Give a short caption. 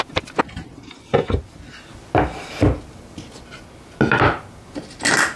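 Hands handling wooden and small metal parts: irregular clicks, knocks and light clinks, more than a dozen in all, with quieter rubbing and scraping between them.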